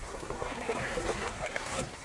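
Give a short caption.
Canoe on the water.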